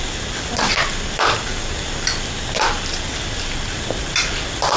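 A metal spoon tapping lightly on glass tumblers and a plastic bowl while soft noodles are spooned out: about six short, irregular clicks.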